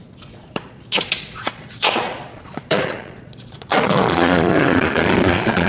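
Adhesive protective transport film being peeled off a car door. It crackles and ticks at first, then about three and a half seconds in gives a loud continuous ripping noise for a couple of seconds as a wide sheet is pulled free, with one more short rip near the end.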